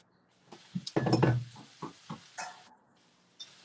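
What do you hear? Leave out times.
Pots, pans and utensils clinking and knocking as they are handled at a kitchen stove. The clatter is irregular.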